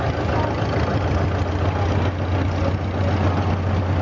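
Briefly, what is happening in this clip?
Several antique farm tractor engines running at low speed as a line of tractors rolls past, a steady low engine drone.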